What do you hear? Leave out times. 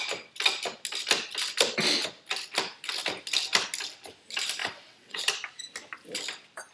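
Quick, irregular metallic clicking and clatter of metal parts being worked at a lathe's four-jaw chuck as a small turbocharger part is loosened and taken out.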